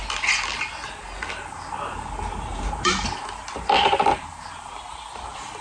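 Glass bottle and wine glasses being handled on a table: a few light knocks and clinks, a sharp one about three seconds in and the loudest cluster a second later.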